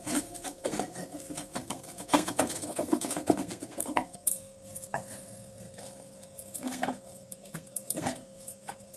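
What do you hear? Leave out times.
Wooden spatula scraping and knocking in a non-stick frying pan while thick cooked semolina dough is worked together with mashed potato.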